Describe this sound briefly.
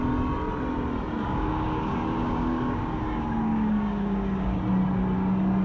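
A go-kart's motor whining at speed, its pitch falling and rising through the corners over wind and road noise.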